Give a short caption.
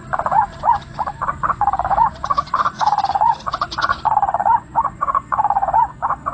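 White-breasted waterhen calls.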